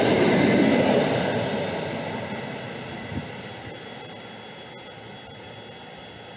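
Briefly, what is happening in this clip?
EP2D electric multiple unit passing at close range: wheels running over the rails, with a traction-motor whine that glides slowly in pitch.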